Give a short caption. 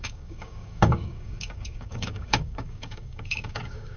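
Scattered metallic clicks, taps and clinks of tools and small electrical parts being handled.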